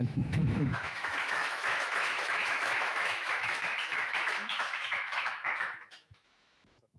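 A man's voice briefly at the start, then an audience applauding, many hands clapping for about five seconds and dying away near the end.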